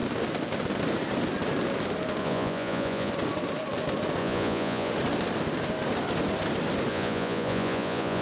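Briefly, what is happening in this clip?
Large aerial fireworks display: many shells and crackling stars bursting at once, a dense, continuous crackle and banging with no pause.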